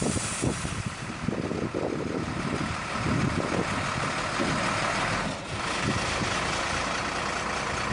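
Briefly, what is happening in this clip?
A 1994 Chevrolet Kodiak dump truck's Caterpillar 3116 inline-six turbo diesel idling steadily.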